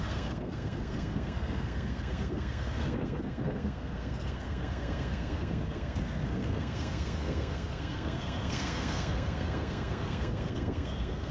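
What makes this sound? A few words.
freight train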